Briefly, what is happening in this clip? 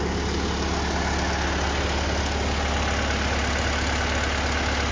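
Engine of a Vermeer BC1000XL brush chipper running steadily with no wood being fed, a constant low hum.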